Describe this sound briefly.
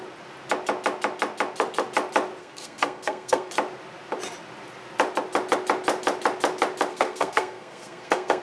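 Fast knife chopping.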